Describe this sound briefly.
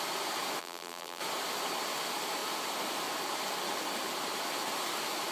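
The Brenta river in full flood, its muddy torrent rushing steadily through a walled channel.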